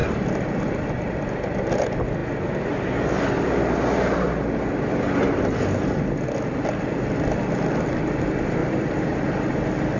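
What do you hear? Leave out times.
Riding a motorcycle through town traffic: the bike's engine running steadily under road and wind noise.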